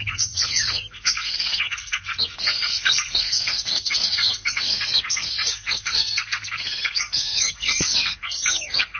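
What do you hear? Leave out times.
Bird-lure recording of a noisy flock of small songbirds: many birds chirping, trilling and calling over one another in a dense, unbroken chorus of high-pitched notes.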